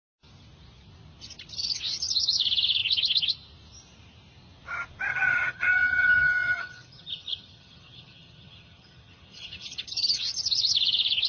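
Birds calling: two bursts of rapid, high chirping trills, with a lower, held call between them.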